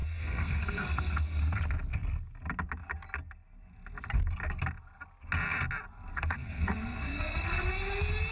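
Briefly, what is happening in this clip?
Go-kart driving on an indoor track, heard from an onboard camera, with a heavy low rumble.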